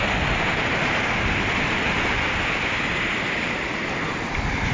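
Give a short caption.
Ocean surf breaking and washing up onto a sandy beach, a steady rush of waves.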